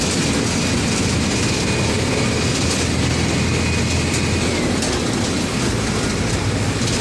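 Mercedes-Benz OM 924 LA four-cylinder inline diesel of an OF-1722M city bus running steadily under way, with light rattles. A thin high whine runs over it and drops away a little past halfway.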